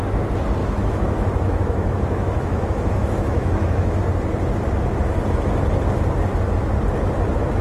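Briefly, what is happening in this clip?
Deep, steady diesel engine rumble from tugboats and a large container ship manoeuvring in harbour.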